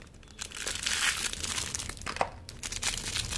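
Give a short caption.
Plastic packaging of a Wonder Ball candy egg being opened by hand: sharp clicks and crackles of the plastic shell and wrapper.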